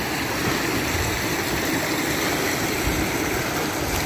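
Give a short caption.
A small creek running beside the trail: a steady rushing of water, with an uneven low rumble underneath.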